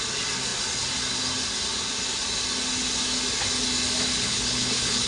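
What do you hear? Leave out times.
Steam locomotive hissing steadily, with a faint low hum beneath it, the sound growing slightly louder.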